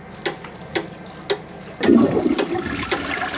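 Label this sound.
toilet flush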